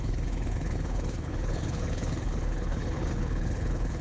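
Small single-cylinder four-stroke minibike engine running steadily close by, with an even, unbroken engine note.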